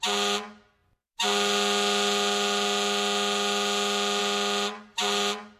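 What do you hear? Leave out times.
Goal horn blowing in a series of blasts on one steady, low, rich tone.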